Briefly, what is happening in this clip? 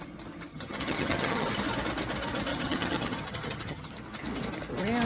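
Longarm quilting machine stitching as a ruler template is guided around the foot, running in two spells.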